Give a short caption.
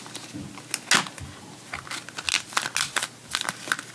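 Handmade duct tape wallet being handled and flipped open close to the microphone: scattered crinkling and clicks of the stiff taped panels.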